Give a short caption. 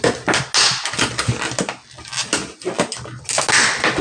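Clear plastic clamshell blister pack crackling, clicking and rustling as it is pried apart and handled by hand, in a long run of irregular crackles and snaps.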